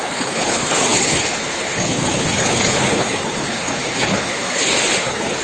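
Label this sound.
surf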